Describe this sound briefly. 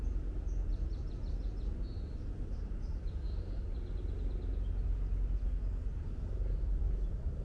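A steady low rumble.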